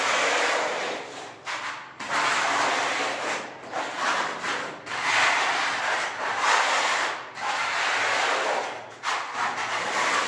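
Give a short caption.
Putty knife spreading wall putty across a plastered wall.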